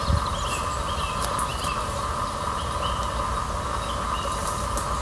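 Outdoor riverside ambience: a steady high buzzing chorus runs throughout, with short bird chirps near the start, at about 1.5–2 s and at about 4 s. A single low thump comes just after the start.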